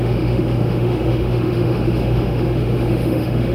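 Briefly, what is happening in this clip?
Corbett Lighting Calcutta 36-inch ceiling fan running steadily: a low, even motor hum with soft air noise.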